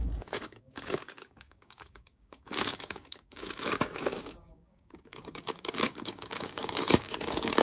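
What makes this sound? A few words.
plastic bag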